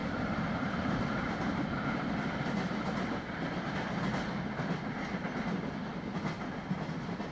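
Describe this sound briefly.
Intermodal container freight train rolling away, its wheels rumbling with occasional clicks over the rail joints, the sound fading gradually as it recedes.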